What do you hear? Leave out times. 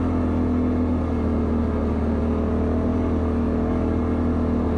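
ATV engine running steadily while riding.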